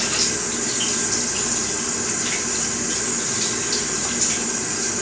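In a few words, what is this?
water tap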